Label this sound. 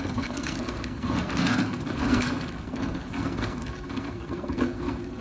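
footsteps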